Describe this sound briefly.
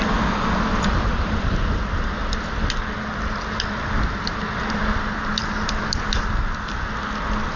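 Road traffic heard from a moving bicycle: cars passing over a steady low rumble.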